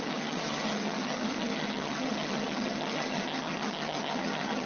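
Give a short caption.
Heavy diesel earth-moving machines (wheel loaders working sand) run steadily.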